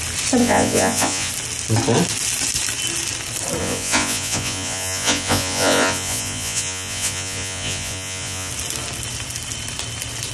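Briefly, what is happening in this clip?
Egg omelette with spinach, tomato and onion sizzling in a steel frying pan, with a metal spatula scraping and tapping against the pan a few times.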